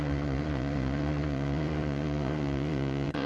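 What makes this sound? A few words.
outboard motor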